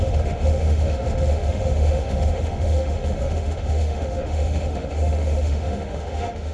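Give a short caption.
Steady rush of wind on an action camera's microphone, with tyres rolling over a gravel track, while riding a mountain bike.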